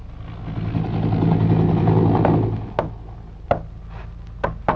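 UH-1 Huey helicopter running, its engine and rotor sound swelling for about two seconds and then cutting off suddenly. It is followed by a few short, sharp knocks.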